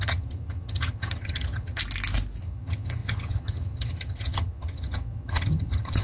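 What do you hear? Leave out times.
Small clear plastic parts bag crinkling and crackling as fingers work it open to get a screw out: a long run of faint irregular crackles.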